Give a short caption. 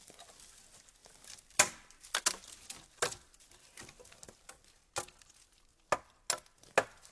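An axe chopping dry, dense deadwood. A few scattered lighter knocks and clicks come first.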